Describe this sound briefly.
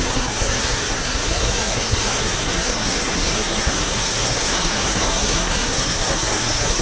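Steady rushing of a mountain stream's rapids and waterfall, an even hiss of water with a low rumble beneath.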